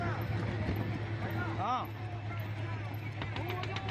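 A boat's engine running with a steady low hum, under people's voices calling out, one loud call about halfway through.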